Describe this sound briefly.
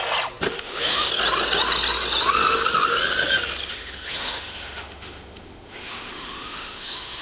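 Traxxas Stampede 4x4 RC truck's brushless electric motor and drivetrain whining in three bursts, the pitch rising and falling with the throttle.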